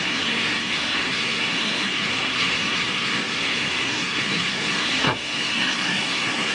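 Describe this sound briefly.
Down-the-hole drill rig running steadily while drilling, heard from inside the rig's cab.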